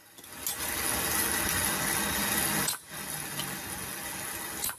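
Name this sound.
hammer and chisel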